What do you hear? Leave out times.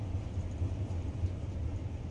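Tyne and Wear Metrocar running through a tunnel, heard from inside the car: a steady low rumble of wheels and running gear, with a few sharp clicks from the track.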